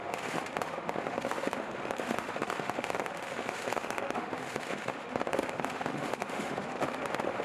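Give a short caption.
Fireworks set off all around a built-up area: rockets and firecrackers bang and crackle in a dense, unbroken stream of sharp reports, many overlapping at once, with no lull.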